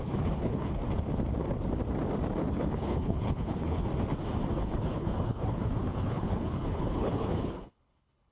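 Wind buffeting a helmet-mounted microphone while riding a 1981 Kawasaki KZ550 at road speed: a steady rush of air with the motorcycle running underneath. It cuts off suddenly near the end.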